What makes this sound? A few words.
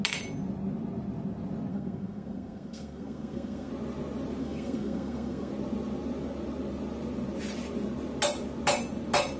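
hammer on anvil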